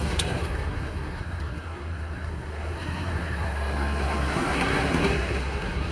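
Toyota Land Cruiser SUVs and another SUV driving slowly past on a dirt track: a low, steady engine rumble with tyre noise on the dirt, growing a little louder as a vehicle draws level.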